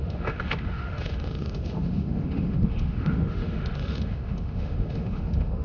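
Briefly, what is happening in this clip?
Wind and water noise around a fishing kayak as a kingfish is fought on rod and reel.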